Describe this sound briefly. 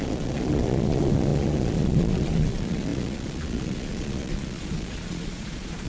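Steady rain falling through a thunderstorm, with repeated thunder.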